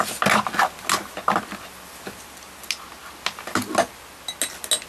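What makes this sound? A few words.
glue gun plug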